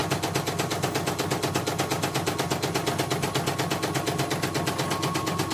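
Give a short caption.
CNY portable embroidery machine stitching a design, its needle going in a fast, steady rattle of stitches.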